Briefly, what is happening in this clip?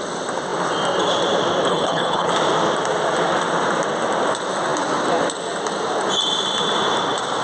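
Dense, irregular clicking of table tennis balls striking bats and tables from many games played at once.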